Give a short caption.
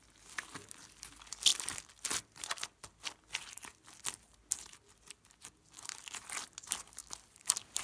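Glossy slime packed with small foam beads being squeezed and stretched by hand, giving a dense crackling of rapid clicks.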